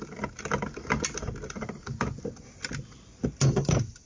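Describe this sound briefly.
Hand crimping tool squeezing a terminal onto a wire, amid the rustle and clicks of wires and tool being handled.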